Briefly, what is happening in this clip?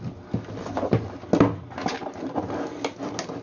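Scissor blade slicing through packing tape along the seam of a cardboard box, in irregular scraping, rasping strokes.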